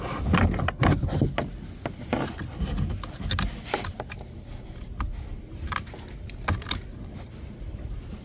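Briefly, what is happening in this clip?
Plastic clicks, taps and scraping as a wiring-harness connector is worked onto the pins of a Dodge Nitro driver's-door window switch.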